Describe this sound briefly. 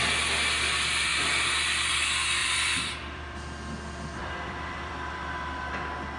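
1998 Haas VF-3 vertical machining center running a program, its axis drives moving the table with a steady hum and whine, the travel smooth.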